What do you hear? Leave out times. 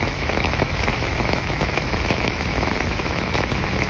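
Steady rain falling: a dense, even patter of many small drops over a continuous hiss.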